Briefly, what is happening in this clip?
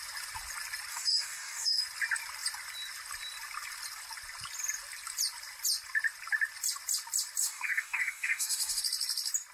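Birds chirping and singing, with short trills and calls over a faint steady hiss.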